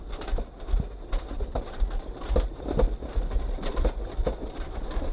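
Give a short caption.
Continuous irregular crunching and clattering over a steady low rumble, the rough 'şakır şukur' rattle of travelling over a rough, leaf-strewn track.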